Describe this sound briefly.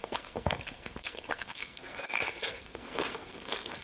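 Close-miked eating: rice and nettle dal mixed by hand on a steel plate and chewed with the mouth, many small wet clicks and smacks.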